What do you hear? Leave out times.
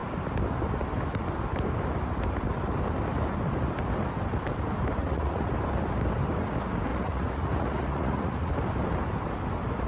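Steady rush of tyre, road and wind noise from a car driving through a road tunnel, heavy in the low end, with a few faint ticks scattered through.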